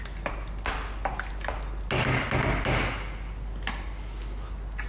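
Kitchen utensils knocking and clattering on a stainless steel worktop. A few light taps come in the first couple of seconds, then a quick run of louder knocks about two seconds in, and one more tap near the end.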